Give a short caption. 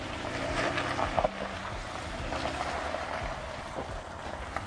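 Toyota RAV4 V6 SUV wading slowly through a muddy water crossing: water sloshing around the tyres with the engine running, and a couple of louder surges.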